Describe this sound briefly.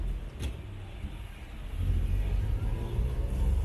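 Engine and road rumble of a moving vehicle heard from inside the cabin, steady and deep.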